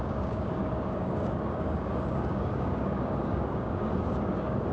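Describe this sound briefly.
Steady machinery drone of a Great Lakes ship.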